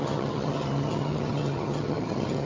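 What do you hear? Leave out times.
Cabin sound of a VGF Pt-class tram underway: steady rolling and running noise of wheels on rail with motor hum.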